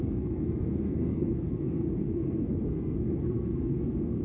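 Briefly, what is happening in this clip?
Boeing 737-800 cabin noise heard from a window seat over the wing: a steady, mostly low-pitched mix of the CFM56-7B turbofans and rushing air as the jet climbs out after takeoff.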